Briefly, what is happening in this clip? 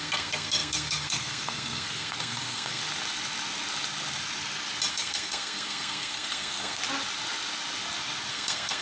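Chinese cabbage stir-frying in a wok with a steady sizzle, while a metal spatula scrapes and taps the pan.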